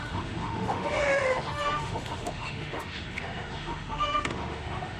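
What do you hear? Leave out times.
Chickens clucking.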